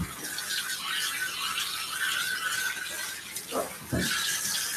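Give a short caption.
Handheld bathing sprayer running water over a wet dog's coat, a steady soft hiss of spray.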